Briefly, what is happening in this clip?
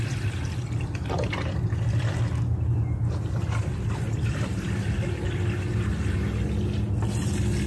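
Water pouring from a watering can into a 5-gallon plastic bucket planter full of dry soil, over a steady low rumble.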